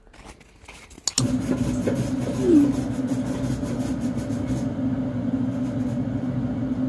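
A steady low mechanical hum starts with a click about a second in, after a quiet start. A brief falling tone sounds over it about two and a half seconds in.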